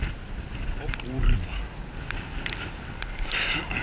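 A man's wordless grunts and breathy vocal sounds, the loudest about one and a half seconds in, amid close rustling of clothing and wet grass and a few sharp light clicks of handling the fishing gear.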